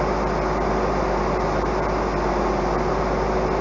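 Excavator's diesel engine running steadily, with a constant low hum and a steady tone over it.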